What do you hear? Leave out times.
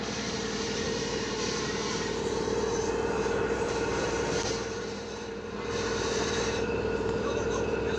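LG direct-drive 8 kg front-loading washing machine on its 1200 rpm spin cycle: the drum spinning up.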